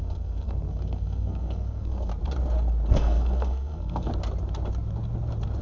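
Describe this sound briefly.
Land Rover four-wheel drive under way: a steady low engine drone with scattered knocks and rattles.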